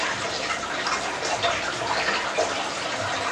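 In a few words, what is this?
aquarium water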